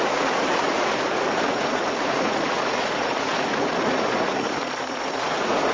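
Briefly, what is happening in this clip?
In-flight sound from an MFD Crosswind Nimbus Pro RC plane: steady airflow rush over the airframe with the faint whine of its twin electric motors and propellers.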